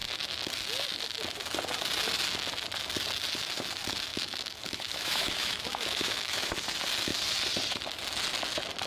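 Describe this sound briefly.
Many fireworks and firecrackers going off across a town: a dense, continuous crackle of bangs.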